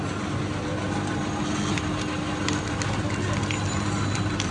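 A motor running with a steady low hum amid busy street noise, with scattered light clicks.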